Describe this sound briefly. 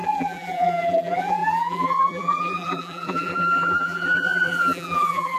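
Vehicle siren wailing.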